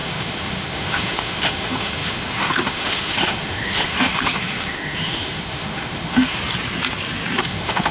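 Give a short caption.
Scattered crackles and rustles in dry leaf litter and grass, irregular and sharp.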